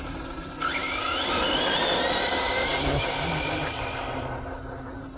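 RC drag truck's electric motor whining as it accelerates, the whine rising steadily in pitch for about three seconds and then fading.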